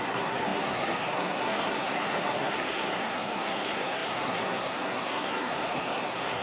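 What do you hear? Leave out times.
Passenger train rolling across a steel truss railway bridge: a steady noise of carriage wheels on the rails.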